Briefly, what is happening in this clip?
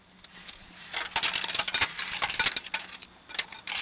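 Clicks, clunks and rattles of a drinks vending machine being worked by hand as a bottled drink is bought and taken out.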